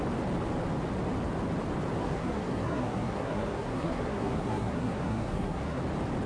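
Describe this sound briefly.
Heavy rain and wind making a loud, steady, dull roar, with no single drops, gusts or thunder standing out.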